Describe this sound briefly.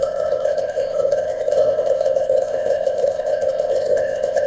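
Many bells on a grazing flock of sheep jangling together in a dense, continuous ringing.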